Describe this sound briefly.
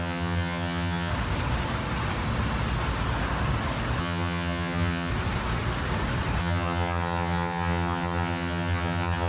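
Steady rushing, splashing water from an artificial rock waterfall pouring into a bumper-boat pool, with a low rumble underneath.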